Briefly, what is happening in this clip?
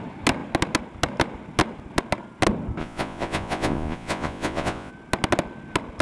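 Aerial firework shells bursting in a rapid finale barrage.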